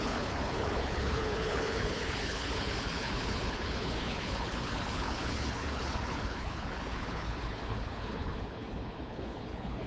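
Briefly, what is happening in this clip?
City road traffic on a wet street: a steady hiss of tyres on the rain-soaked road with rain falling.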